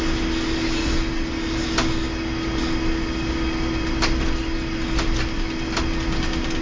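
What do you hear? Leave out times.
IMC Hess Lightram 19 DC electric trolleybus driving through city streets, heard from the driver's cab: a steady electric hum over road and body noise, with occasional short knocks and rattles.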